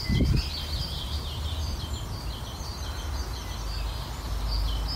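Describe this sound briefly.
Several songbirds singing, with repeated trills and warbling phrases, over a steady low rumble.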